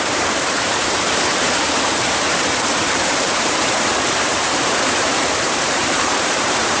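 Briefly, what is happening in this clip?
River water rushing over rocks, a loud steady rush without a break.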